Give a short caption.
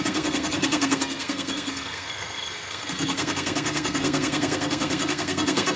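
Myford lathe running while turning an offset bar down to diameter.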